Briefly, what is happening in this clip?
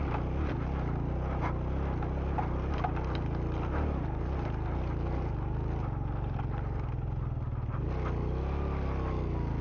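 Suzuki GS150SE's single-cylinder four-stroke engine running under load as the motorcycle climbs a rocky dirt track, with a heavy low rumble throughout.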